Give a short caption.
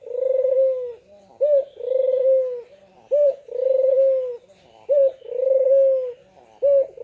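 White Barbary dove (ringneck dove) bow-cooing over and over.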